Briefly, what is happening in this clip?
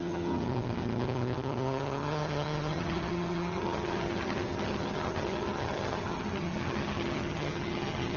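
Folkrace car's engine heard from inside the cabin while racing on a dirt track.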